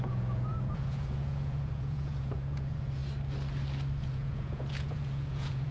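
A large engine running steadily at a constant speed, with a few short, sharp noises over it in the second half.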